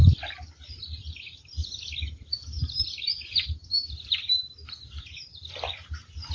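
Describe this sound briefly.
Many birds chirping and twittering without pause, high and busy.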